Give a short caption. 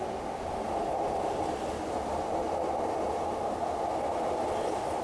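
Coupled E233 and E231 series electric commuter train pulling out of the station and gathering speed, its cars rolling past with a steady running noise of wheels and motors.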